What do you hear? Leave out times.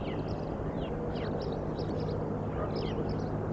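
Outdoor ambience at a bald eagle nest.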